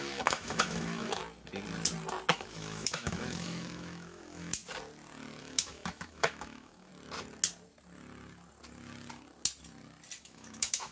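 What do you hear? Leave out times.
Two Metal Fight Beyblade tops, L-Drago Destroy and Fang Pegasus, spinning in a plastic stadium.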